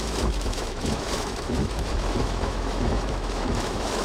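Heavy rain pelting the car's windshield and roof, heard from inside the cabin, as a steady hiss with a constant low rumble underneath.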